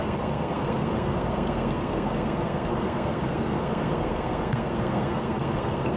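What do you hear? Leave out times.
Steady whirring of a room air conditioner, with hands working soft polymer clay and peeling a thin plastic texture sheet off it.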